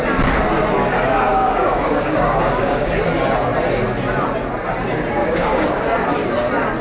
bologna, via mascarella 24, modo